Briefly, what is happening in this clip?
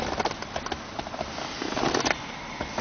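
Handling noise: irregular rustles, scrapes and knocks as a handheld camera is moved about inside a car, over a faint steady hum.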